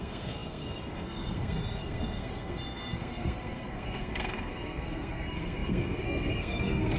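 Hong Kong double-decker electric tram running on its rails, heard from inside: a steady rumble of wheels on track with a faint high-pitched wheel squeal that comes and goes, growing louder near the end.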